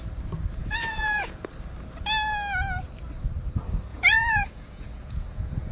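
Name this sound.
cat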